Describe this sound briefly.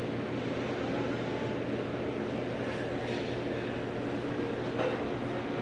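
Steady indoor machinery hum of a store, several constant low tones under an even hiss, with a few faint clicks.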